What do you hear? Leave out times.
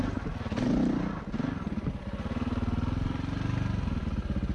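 Dirt bike engine running while riding a rocky trail.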